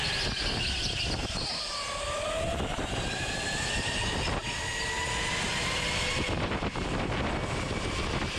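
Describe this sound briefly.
Go-kart running at speed, heard onboard.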